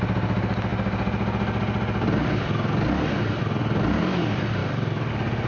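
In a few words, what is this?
motorcycle engine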